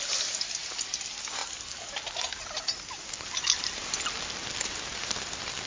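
Sliced onions frying in hot oil in a large pot: a steady sizzle with many small crackles and pops.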